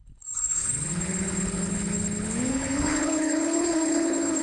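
After a moment of silence, the Eachine EC250 racing quadcopter's motors start up and spin with a steady hum. The hum steps up in pitch about two seconds in, then wavers with the throttle, over a thin steady high whine.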